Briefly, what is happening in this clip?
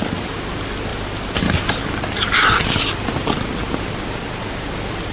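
Pages of an album photobook being turned by hand: short paper rustles and flaps.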